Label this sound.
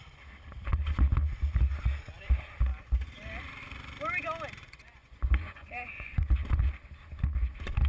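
wind and snowboard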